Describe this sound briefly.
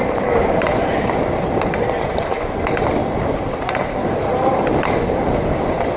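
Speed skate blades scraping on the ice.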